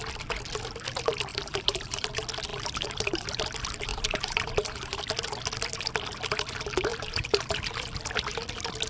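Water from a small tabletop waterfall fountain trickling and splashing steadily into its basin, with many small drips.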